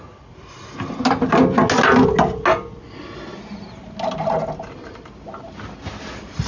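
Water splashing and gurgling for about two seconds as a Viessmann boiler's rubber hose is rinsed out into a sink, washing out black sludge from a system that was never flushed. Fainter short knocks and rustles follow.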